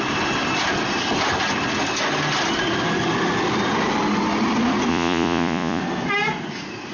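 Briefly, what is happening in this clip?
Diesel automated side-loader garbage truck (Scorpion body) running and revving as it moves along the curb, the engine rising and falling.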